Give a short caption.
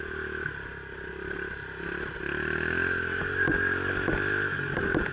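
Dirt bike engine running on a trail ride, its pitch rising and falling with the throttle, under a steady high whine.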